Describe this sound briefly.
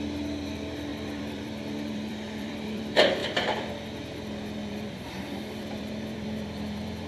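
John Deere backhoe loader's diesel engine running steadily as the machine drives off over rough ground.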